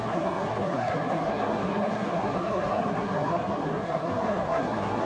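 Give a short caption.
DART light rail train running between stations, heard from inside the car: a steady rumble of steel wheels on the rails with a constant hum.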